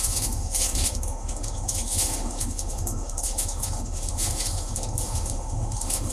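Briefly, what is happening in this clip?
Hands rolling soft flour tortilla wraps on a wooden board, one hand in a plastic food-prep glove: irregular soft rustling and small crinkles and taps, over a low steady hum.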